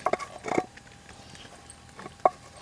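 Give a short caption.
A utensil knocking and scraping against a metal pot as cooked onion chutney is tipped out of it into a stone mortar.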